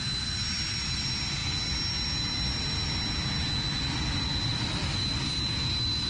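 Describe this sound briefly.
Jet trainer's turbofan engines running steadily: a high whine held at one pitch over a low, even rumble.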